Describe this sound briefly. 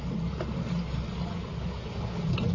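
A fishing boat's engine running steadily with a low hum at sea, with a few light clicks and knocks on top.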